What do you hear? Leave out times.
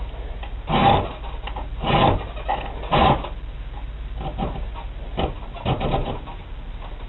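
Hand file scraping across the steel spine of a balisong knife blade, cutting rope-pattern filework.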